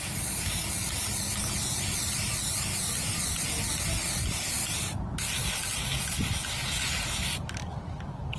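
Aerosol spray paint can hissing as brown paint is sprayed onto popsicle-stick panels, in three long bursts with short breaks about four and a half and seven and a half seconds in.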